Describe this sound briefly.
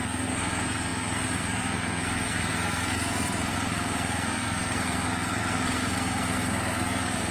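Small engine of a ride-on miniature railway locomotive running steadily as it hauls a long train of flatcars, growing louder as it draws near.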